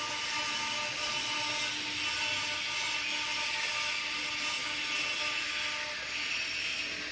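CNC stone engraving machine's spindle running while cutting stone: a steady hiss with a few constant whining tones under it.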